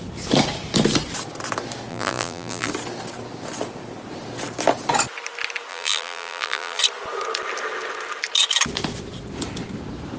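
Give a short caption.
Cardboard Samsung Galaxy S21 retail box being handled and opened: scattered taps, scrapes and tearing as the seal is broken and the lid is slid off.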